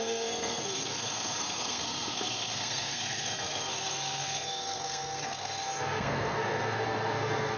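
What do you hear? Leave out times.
Automatic brass padlock-body machine running, cutting and milling brass blanks: a dense, steady machining noise over motor hum.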